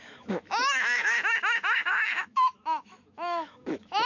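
Baby boy laughing in quick runs of high-pitched belly laughs, starting about a second in, breaking into a few shorter laughs, then picking up again near the end.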